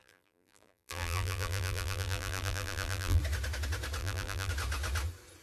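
1998 Toyota Camry engine cranking on its starter for about four seconds, starting about half a second in, evenly pulsing and not catching. The engine computer has been left unplugged, so it cannot fire up.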